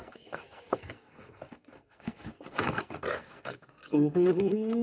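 Cardboard toy packaging box being handled and opened, with scraping, rubbing and small clicks of cardboard. Near the end comes a drawn-out, rising "ooh".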